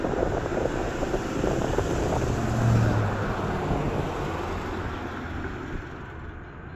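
Road traffic on the street beside the tracks, with a low engine hum that swells briefly about two and a half seconds in, and wind buffeting the microphone; the sound fades slowly toward the end.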